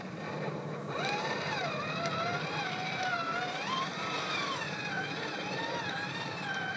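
Electric motor and gear drive of a 1/8-scale 4x4 RC crawler whining as it climbs rock, the pitch rising and falling smoothly as the throttle is worked; the whine sets in about a second in.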